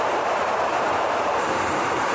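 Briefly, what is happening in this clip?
Steady rushing noise of jet aircraft in flight, engine and airflow together.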